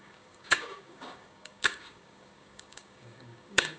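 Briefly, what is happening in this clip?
Pliers snipping through a small piece of clear plastic.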